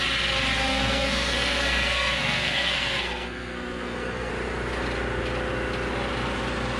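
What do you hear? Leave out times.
Portable sawmill blades cutting through a cottonwood log.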